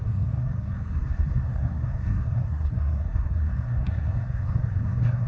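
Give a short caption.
Wind buffeting the camera microphone as a steady low rumble, over water lapping against the canoe hull, with a few faint ticks.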